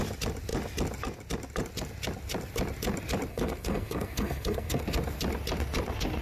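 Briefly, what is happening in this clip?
Wooden pestle pounding chopped chilies and aromatics in a clay mortar.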